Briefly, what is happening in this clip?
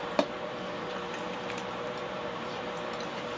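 Room tone.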